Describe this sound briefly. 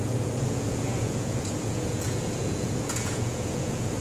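Steady low hum of a ship's machinery, constant in level, with a few faint clicks.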